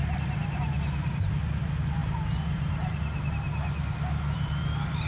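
Forest ambience of wild birds calling: scattered short chirps, two rapid trills and a whistle near the end, over a low steady rumble.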